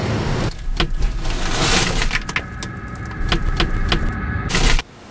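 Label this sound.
footsteps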